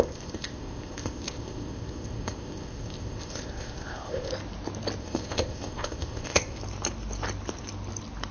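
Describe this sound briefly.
A person chewing slices of raw trout, with soft wet mouth clicks and smacks scattered throughout.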